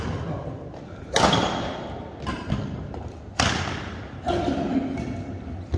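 Badminton rackets striking shuttlecocks in a rally: a handful of sharp smacks a second or two apart, the loudest about one and three seconds in, each ringing on in the echo of the large sports hall.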